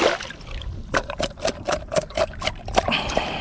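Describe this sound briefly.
Water splashing and trickling as a freshly caught kahawai is gutted and rinsed.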